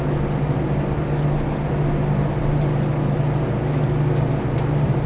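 Steady low room hum, with faint light ticks and clicks of metal rigs and hooks on fishing rods being handled.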